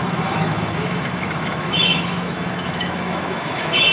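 Small metallic clicks of a tool and hand on the clutch spring bolts of a Yamaha FZ-S 150 as they are tightened, over a low steady hum. Two short high-pitched chirps sound about two and four seconds in.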